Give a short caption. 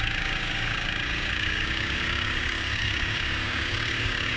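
Racing go-kart's motor rising in pitch as it accelerates and falling away into the corners, several times over, with a steady rush of noise on the onboard microphone.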